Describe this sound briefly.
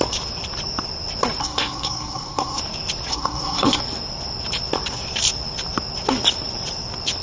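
Tennis ball struck by rackets in a baseline rally.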